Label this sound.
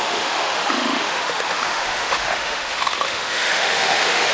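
surf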